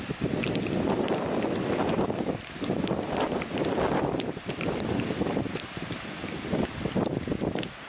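Wind buffeting the microphone in irregular gusts, a rough low rumble that rises and falls with short lulls.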